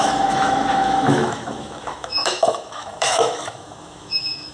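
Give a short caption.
Spoon stirring thick dosa batter in a steel bowl.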